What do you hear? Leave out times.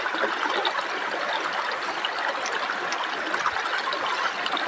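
Shallow rocky river flowing steadily, an even babble of running water over stones.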